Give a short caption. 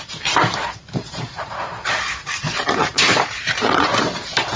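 Glossy pages of a thick photobook being turned and handled by hand: irregular paper swishes and rustles.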